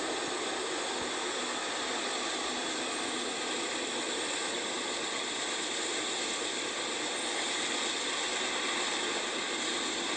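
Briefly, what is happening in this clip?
CSX freight train with several diesel locomotives rolling past, a steady clatter and hiss of engines and wheels on rail, played back thinly through a laptop speaker with little bass.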